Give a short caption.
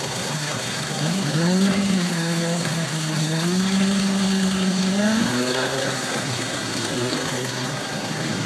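Kenworth logging truck's diesel engine running steadily.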